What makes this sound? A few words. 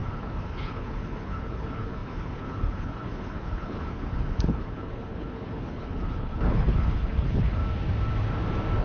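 wind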